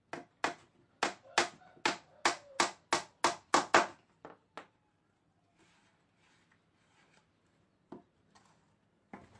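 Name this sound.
hammer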